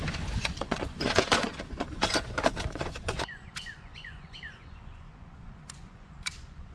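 Footsteps and knocks on a fiberglass bass boat's deck over a low wind rumble. Then a small bird gives about five quick chirps, each sliding down in pitch, followed by two faint clicks.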